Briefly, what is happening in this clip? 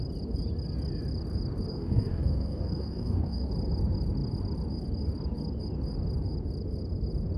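Insects chirring in a steady, fast-pulsing high trill, with a few bird chirps.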